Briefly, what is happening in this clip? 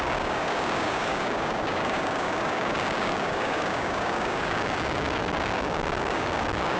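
Go-kart engine running hard, heard from on board the kart, its revs rising and falling as it brakes and accelerates through the corners, over a constant rush of noise.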